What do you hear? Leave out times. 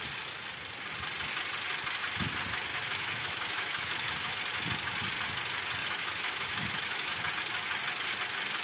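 Universal 640 DTC tractor's four-cylinder diesel engine running steadily while ploughing, with scattered low thumps.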